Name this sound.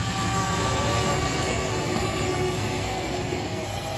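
freight train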